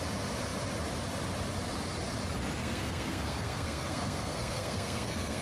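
Waterfall cascading between boulders into rocky pools: a steady, even rush of falling water.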